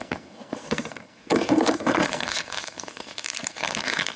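Clear plastic zip bag crinkling and rustling as it is handled, in irregular bursts, sparse at first and then busier and louder after about a second and a half.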